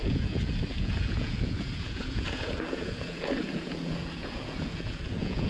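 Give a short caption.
Mountain bike riding down a leaf-covered dirt trail, heard from a camera on the bike: a steady rush of wind on the microphone over tyre noise.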